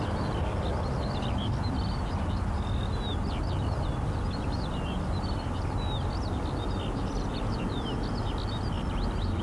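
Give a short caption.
Songbirds chirping over a low rumble that slowly grows louder as a train approaches.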